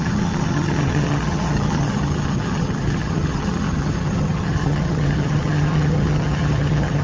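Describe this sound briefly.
Motorcycle engine running steadily at cruising speed, heard from a camera mounted on the bike, with wind rushing over the microphone.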